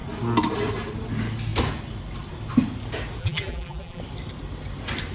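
Tableware clinking during a meal: utensils tapping ceramic bowls and dishes, a few scattered light clicks over a steady low hum of room noise.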